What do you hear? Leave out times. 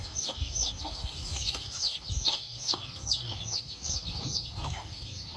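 Chickens calling.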